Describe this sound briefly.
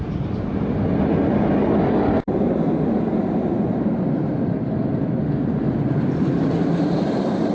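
Medusa, a Bolliger & Mabillard floorless steel roller coaster, with its train rumbling along the track, swelling as it passes close and easing off as it moves away.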